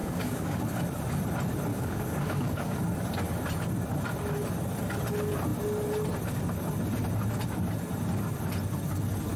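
Small 2-foot-gauge electric locomotive running along the track: a steady low rumble of the motors and wheels, with irregular clicks and knocks from the rail, and a few brief squeaks about halfway through and again near the end.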